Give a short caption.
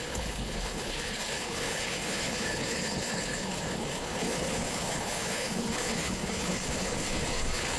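N-scale model train (Greenmax Meitetsu 1700 series coupled to a 3100 series) running around the track, a steady whirring of the motor and wheels on the rails.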